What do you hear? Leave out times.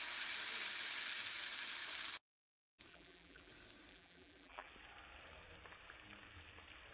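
Oil sizzling in a frying pan as an oats chilla batter cooks.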